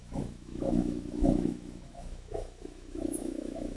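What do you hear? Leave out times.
A low, rough growling rumble that swells and fades in long waves, with short lulls between them.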